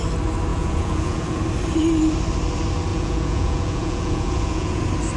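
Steady low vehicle rumble heard from inside the cabin, with faint steady hums above it. A short held tone ends just after the start.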